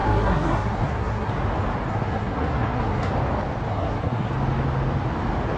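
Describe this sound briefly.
Steady road-traffic noise from a freeway, an even rush with no distinct events.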